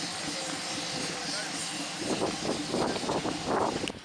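7¼-inch gauge miniature railway passenger train rolling past at close range, a steady running noise, with a run of sharp irregular sounds in the last two seconds.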